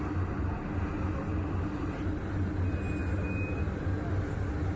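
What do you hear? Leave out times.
MTR M-train heard from inside the car as it pulls out of a station and accelerates into the tunnel.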